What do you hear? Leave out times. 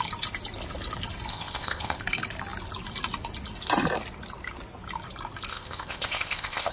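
Soapy water pouring into a wax melter's tank of hot melted wax.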